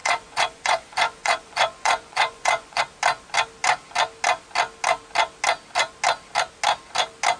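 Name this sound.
clock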